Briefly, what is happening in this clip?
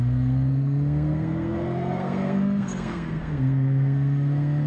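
BMW E30 318is four-cylinder engine accelerating hard.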